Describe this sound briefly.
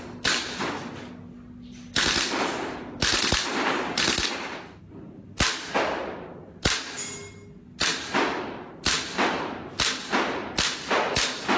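VFC Mk18 Mod1 gas blowback airsoft rifle firing.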